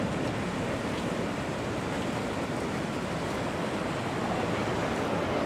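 Ocean surf breaking, a steady rushing noise of waves that swells a little near the end.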